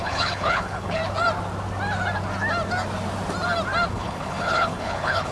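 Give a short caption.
A large flock of snow geese calling all at once, a dense, unbroken chorus of short overlapping honks.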